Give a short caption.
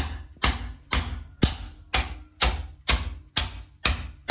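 Electric jigsaw running steadily, cutting the cleaver's handle.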